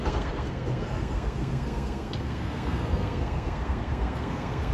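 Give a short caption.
Hiroshima Electric Railway streetcars rolling over street track and points.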